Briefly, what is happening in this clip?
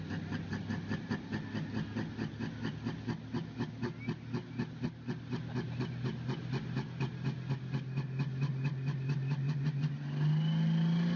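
Diesel pulling tractor's engine pulsing in a rhythmic lope.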